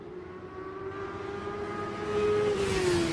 Brands Hatch GP Circuit, West Kingsdown, Longfield, UK - WSB 1998 ... Supersports 600 ... FP 3 ...
WSB 1998 ... Supersports 600 ... FP3 ... one point stereo to minidisk ... correct day ... optional time ...